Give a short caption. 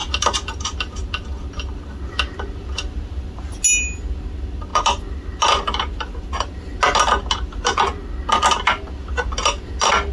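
Small clicks and taps of fingers and an open-end wrench on the metal hydraulic hose fittings of a model excavator's boom cylinders.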